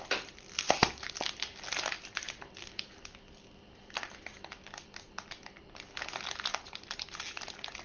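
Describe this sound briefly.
Plastic wrapper of a Sunfeast Bounce orange creme biscuit packet crinkling in gloved hands, in irregular bursts of crackling, as the packet is handled and torn open.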